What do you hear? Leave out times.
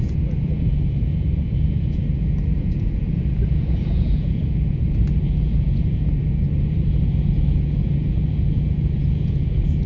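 Taiwan High Speed Rail 700T train running at speed, heard inside the carriage as a steady low rumble with a constant hum.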